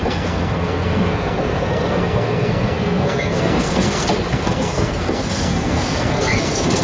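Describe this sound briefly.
Passenger train rolling slowly past.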